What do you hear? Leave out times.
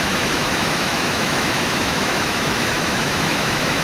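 Steady rush of river whitewater at a waterfall, an even, unbroken hiss of moving water.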